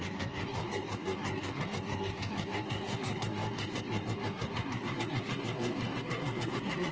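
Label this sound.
tractor engine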